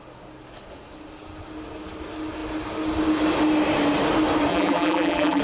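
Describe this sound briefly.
SBB ICN tilting electric express train coming out of a tunnel and passing close by at speed.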